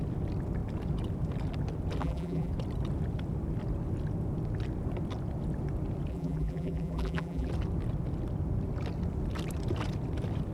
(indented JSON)
{
  "title": "Utena, Lithuania, the last ice - the last ice",
  "date": "2012-03-15 18:15:00",
  "description": "channel at the dam. temperature about 0 degrees of Celsius, evening. The first part of recording is done with contact microphones placed on the tiny ice on the channel bank. The second part is how it sounds in the air. Roaring dam not so far...",
  "latitude": "55.52",
  "longitude": "25.63",
  "altitude": "115",
  "timezone": "Europe/Vilnius"
}